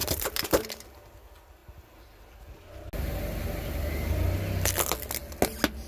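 Plastic sand timers cracking and splintering under a car tyre: a quick run of sharp cracks. A few seconds later comes another run of sharp cracks over a low rumble.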